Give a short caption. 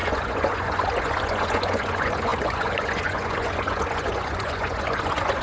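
A flowing stream running steadily, an even rush of water.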